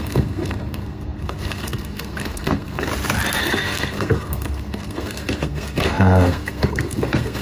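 Plastic packaging crinkling and rustling as a small wrapped package is handled and cut open with scissors, with scattered small clicks and snips.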